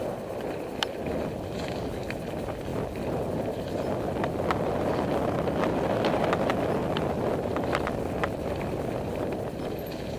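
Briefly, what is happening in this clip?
Mountain bike rolling fast along dirt singletrack, with steady wind rush on the microphone and the tyres rolling over dirt and leaves. Frequent sharp rattles and knocks from the bike over roots and bumps.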